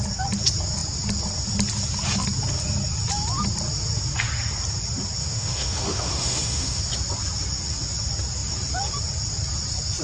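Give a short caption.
Steady, high-pitched drone of insects such as cicadas or crickets, in two close bands.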